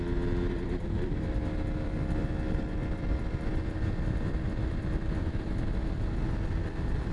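KTM Duke 200's single-cylinder engine running flat out near top speed, a steady drone climbing slowly with the speed, under heavy wind rush on the microphone. The engine note shifts once about half a second in, then holds.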